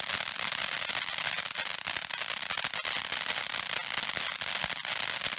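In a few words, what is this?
firework fountain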